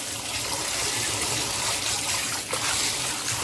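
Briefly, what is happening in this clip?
Tap water running into a stainless steel bowl of blanched young perilla leaves as they are rinsed by hand.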